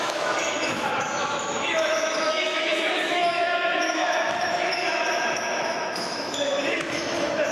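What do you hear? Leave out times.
A basketball game in a large gym hall: the ball bouncing on the court and players calling out.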